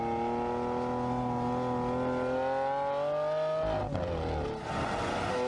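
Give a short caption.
Lamborghini Aventador's V12 engine heard from inside the cabin, revving up and easing off again several times: the pitch climbs under acceleration and drops back when the driver lifts or shifts.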